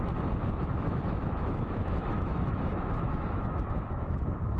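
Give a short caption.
Wind buffeting the bike-mounted microphone together with the bicycle's tyres rolling on pavement: a loud, steady noise.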